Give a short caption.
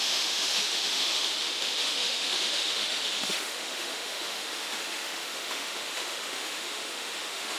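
Shallow creek water rushing in a sheet over flat rock: a steady wash.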